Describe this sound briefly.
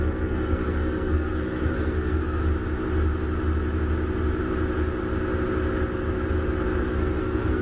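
Gyroplane's engine and propeller droning steadily in flight, heard from a camera mounted on the aircraft, with a heavy low rumble.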